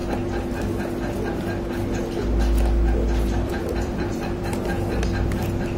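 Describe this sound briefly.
Light clicks and rustling of white paper being folded and creased by hand, over a steady low hum.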